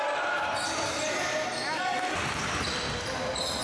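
Sounds of a basketball game in a large gym: a ball bouncing on the hardwood court among the voices of players and spectators.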